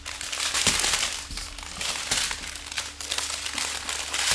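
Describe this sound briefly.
Crinkling and crackling of a strip of small clear plastic bags of diamond painting drills as it is pulled across the table and handled.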